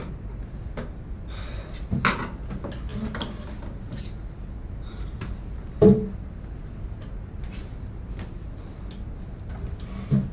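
Steady room hum and hiss with a few short knocks and scrapes as a man gets up from a wooden desk and moves about; the loudest knock comes about six seconds in.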